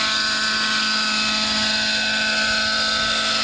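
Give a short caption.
Radio-controlled model helicopter hovering.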